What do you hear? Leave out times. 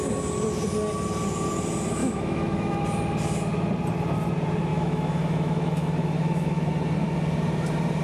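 Class 313 electric multiple unit heard from inside the carriage: its traction motors whine in several tones that rise slowly as the train gathers speed, over the rumble of wheels on the track.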